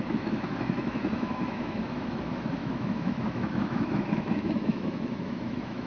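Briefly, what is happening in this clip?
Passenger train cars rolling past at speed: the steel wheels run on the rails with a steady rumble and a dense rattle of clicks, swelling and easing as the cars go by.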